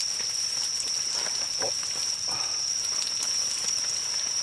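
Deep-frying oil crackling and spitting around battered vegetables. A steady high-pitched insect trill runs over it.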